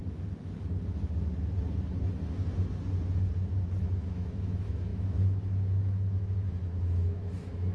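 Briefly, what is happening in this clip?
Alstom Citadis Spirit light-rail train running at speed, heard from inside the car: a loud, steady low rumble and hum that swells a little from time to time.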